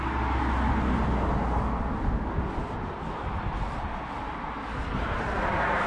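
Road traffic passing close by: the tyre and engine noise of vehicles swells about half a second in and again near the end, over a steady low rumble.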